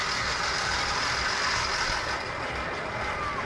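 Steady rushing noise of a sky bike ride on a high steel cable: wind over the microphone mixed with the overhead trolley's wheels rolling along the cable, with faint steady whining tones in it.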